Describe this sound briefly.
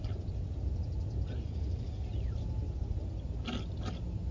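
Birds calling in short bursts several times, with a few faint falling whistles, over a steady low rumble.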